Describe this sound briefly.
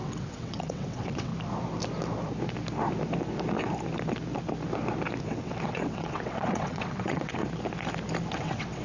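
Close-miked chewing and mouth sounds of a person eating plain white rice and pickled plum (umeboshi), with many short clicks and a faint steady hum under it.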